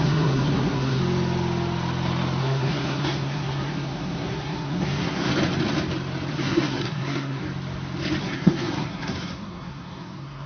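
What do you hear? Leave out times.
Garden tractor engine running steadily under load as it pushes snow with a steel V-plow.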